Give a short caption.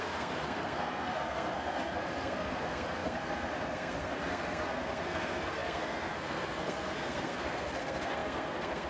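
Two Soviet-built diesel shunting locomotives, a TEM15 and a TEM2, coupled together with their diesel engines running steadily and loudly. Their wheels clack on the rails as they move along the track.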